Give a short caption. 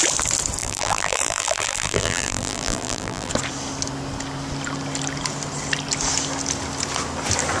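A largemouth bass hooked on a worm splashing at the surface as it is played in on the line: about five separate bursts of splashing water with quieter gaps between them.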